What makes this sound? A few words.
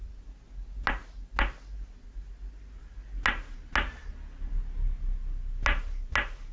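wooden mallet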